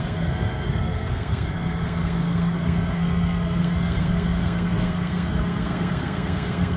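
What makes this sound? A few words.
boat motor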